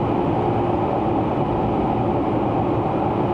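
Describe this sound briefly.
Inside a 485 series electric train car running at steady speed through a long tunnel: loud, even wheel-and-rail running noise with a constant hum, and no rail-joint clicks.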